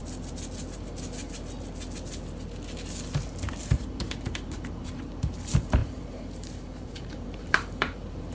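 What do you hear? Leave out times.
Seasoning shaken from a shaker onto a raw rack of pork spare ribs on a metal sheet pan: a fast, light rattle and patter of granules.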